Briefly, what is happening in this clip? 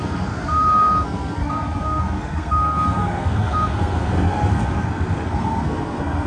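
Caterpillar 735C articulated dump truck's diesel engine running steadily while the dump body is lowered, with a few sharp knocks.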